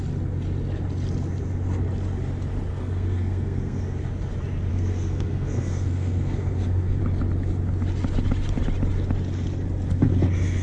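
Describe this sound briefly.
Fishing boat's engine running with a steady low drone, with wind buffeting the microphone.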